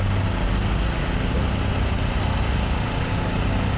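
Construction machinery engine running steadily under a constant wash of noise, its low hum dropping back about half a second in.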